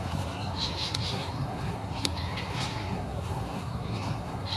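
Outdoor ambience with small birds chirping now and then, and a single sharp click about two seconds in.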